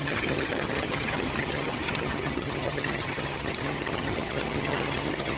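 Heavy rain pouring down, a steady hiss of rainfall with many small raindrop ticks scattered through it.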